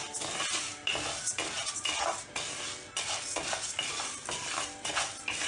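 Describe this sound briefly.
Wooden spatula stirring and scraping urad dal grains in a nonstick pan in quick, irregular strokes, the lentils rattling as they dry-roast on low flame.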